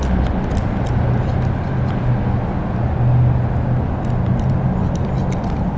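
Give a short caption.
Barber's shears snipping damp hair over a comb: a run of light, irregular metallic clicks.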